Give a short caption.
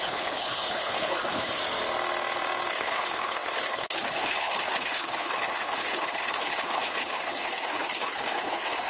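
Hand-held power tool running with a rapid mechanical rattle at the bolted joints of timber roof trusses.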